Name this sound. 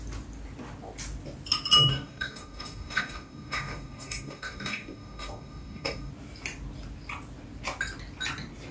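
cutlery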